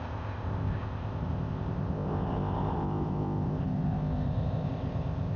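A motor vehicle's engine hum, growing louder over several seconds and easing slightly near the end, as it passes by.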